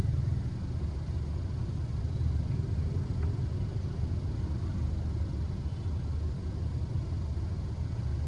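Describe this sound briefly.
Steady low rumble of dense motorbike traffic, many small engines idling and running close by.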